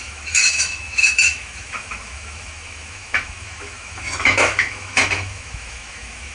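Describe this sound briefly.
Crockery and kitchen utensils clinking as chips masala is dished up: a serving spoon knocks against a frying pan and a plate. The clinks are sharp and irregular, some ringing briefly.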